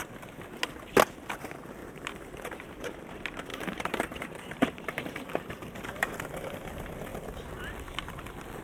Tempelhofer Feld, Berlin - skater area
skaters practising on former Berlin Tempelhof airport, at a designated area which seems to be quite popular
(Sennheiser Ambeo headset / ifon SE)